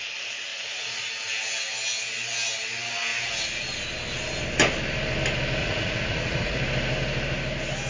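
Hand-held power tool running with a steady whir, then switched off near the end, its pitch falling as it spins down. A single sharp click about halfway through.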